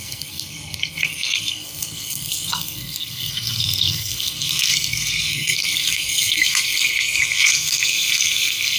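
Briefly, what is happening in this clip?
Pieces of bain (spiny eel) fish frying in hot oil in a nonstick pan.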